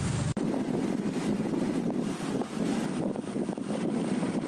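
Wind buffeting the microphone with steady rushing noise from riding a road bike. In the first half-second there is a deep roadside traffic rumble that cuts off abruptly.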